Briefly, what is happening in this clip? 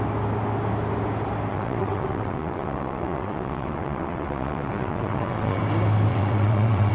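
Boeing 747-8's four GEnx turbofan engines on landing approach.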